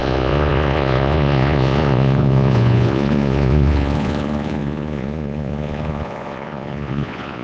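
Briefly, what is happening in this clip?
Single-engine propeller aerobatic plane flying low overhead.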